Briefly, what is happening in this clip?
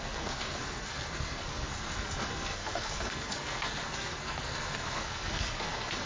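Steady heavy rain pouring onto a swimming pool and patio, a continuous hiss with a few scattered sharp taps of drops striking hard surfaces.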